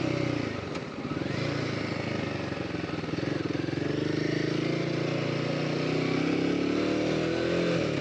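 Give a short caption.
Royal Enfield Himalayan 450's 452 cc single-cylinder engine being ridden, its pitch rising and falling over and over as the throttle is opened and closed.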